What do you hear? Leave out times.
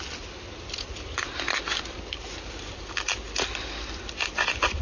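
Sweet potato vines being handled, bent and pulled over a sack of freshly dug sweet potatoes.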